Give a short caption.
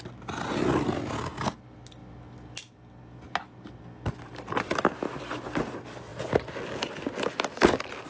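Cardboard shipping box being opened by hand: the packing tape torn loose and the flaps pulled open.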